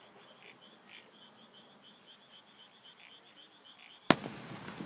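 Insects and frogs chirping faintly in short repeated calls, then near the end a single sharp, loud bang of an aerial firework shell bursting, followed by a rolling echo.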